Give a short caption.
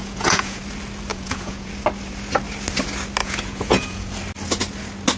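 Irregular clicks and knocks of the corroded washing machine control board and its plastic housing being handled, with a few louder knocks in quick clusters.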